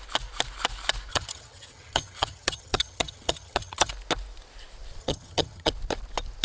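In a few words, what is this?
hatchet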